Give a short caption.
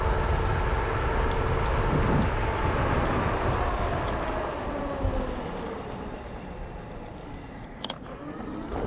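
Varla Pegasus electric scooter riding fast: heavy wind on the microphone and tyre noise, with a steady hub-motor whine.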